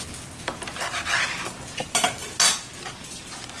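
A knife sawing through a tortilla-wrapped burrito on a plastic cutting board, with soft scraping and light clicks of the blade on the board, then two sharp knocks a little past halfway.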